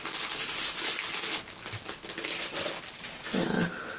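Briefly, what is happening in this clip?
Clear plastic bag crinkling in irregular crackles as a small item is handled and pulled out of it.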